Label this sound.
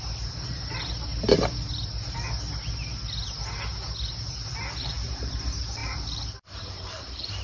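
rooster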